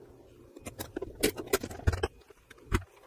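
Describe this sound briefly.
Irregular clicks, taps and short scrapes of hands and tools working on the plastic housing and screws of a Brother LB5000S sewing machine as it is taken apart.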